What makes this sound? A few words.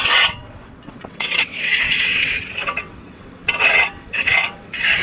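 trowel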